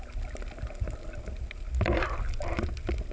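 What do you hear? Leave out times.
Underwater sound around a camera held below the surface while snorkeling.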